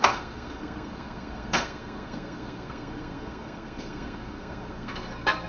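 A metal sauté pan knocking against the gas range's grate, three sharp clanks over the space of a few seconds, over steady kitchen background noise.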